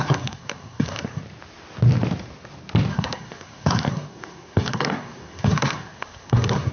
Sound effects > Human sounds and actions
Footsteps on a wooden floor in the "Paranthoën" big room of the Logelloù artistic center, Penvénan, Bretagne. "Normal" pace, heavy leather shoes. Mono recording, MKH50 / Zoom F8.